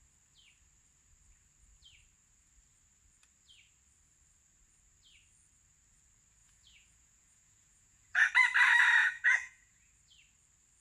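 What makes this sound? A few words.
rooster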